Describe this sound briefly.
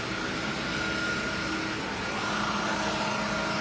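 A steady engine drone with constant humming tones and a thin high whine over a wash of outdoor noise.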